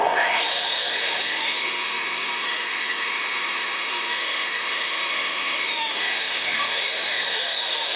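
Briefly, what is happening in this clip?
Haas TL-3 CNC lathe spindle running at about 1,000 rpm with a steady multi-tone motor whine.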